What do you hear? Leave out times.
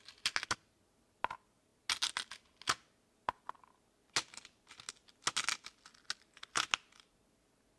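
Small brass snap fasteners clicking and rattling in a clear plastic compartment box as fingers pick through them and set pieces down, in irregular quick clatters with short pauses.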